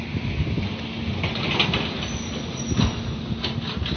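Wind buffeting the microphone as a steady low rumble, with a short knock about three seconds in.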